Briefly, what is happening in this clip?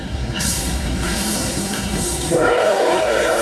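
Diesel freight locomotive horn sounding a series of long and short blasts as the train approaches, louder each time.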